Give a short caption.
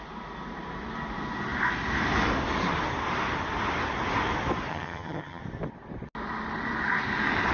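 A GWR Class 800 Intercity Express train running past on the nearest track.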